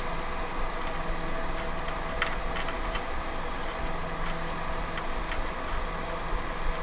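Soldering iron pressing desoldering braid onto circuit-board pads to wick up old solder: scattered faint crackles and ticks as the braid heats and drags, over a steady low hum.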